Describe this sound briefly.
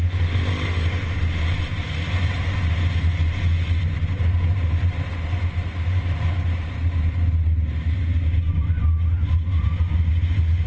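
Mini car driving along a winding road: a steady low engine drone with a hiss of wind and road noise over it.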